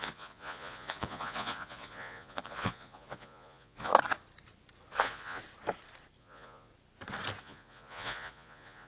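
Dry twigs and branches snapping and brushing against the camera as it is worked loose from a thicket: irregular sharp cracks and short rustles, the loudest a little past three and a half seconds in and again about a second later.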